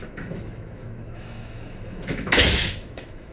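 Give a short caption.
Tobu 10030 series electric train running.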